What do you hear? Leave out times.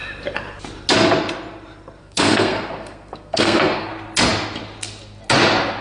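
Long steel sword blade chopping into a wooden stick clamped in a vise.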